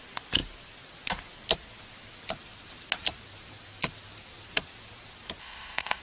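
Clear slime being pressed and poked with a fingertip, giving about a dozen sharp clicky pops at irregular intervals.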